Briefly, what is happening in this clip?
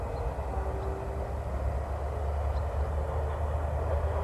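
A locomotive-hauled passenger train passing at a distance.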